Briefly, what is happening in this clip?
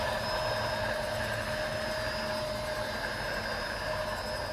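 Havesino HN650RS slitter rewinder running, slitting hot stamping foil into 1-inch strips and rewinding them.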